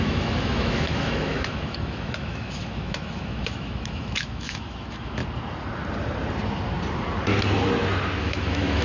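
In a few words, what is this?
knife chopping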